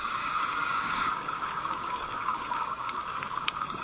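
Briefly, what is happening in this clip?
Scuba diver breathing through a regulator underwater.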